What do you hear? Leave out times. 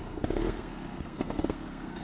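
Scorpa trials motorcycle engine running at low revs, an uneven stream of pops as the bike moves slowly over the section.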